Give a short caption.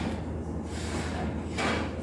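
Kitchen handling noises: four brief knocks and scrapes.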